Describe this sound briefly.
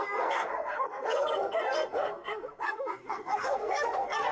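A large pack of dogs barking all at once in a dense, overlapping chorus.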